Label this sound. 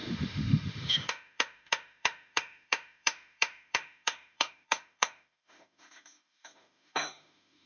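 hammer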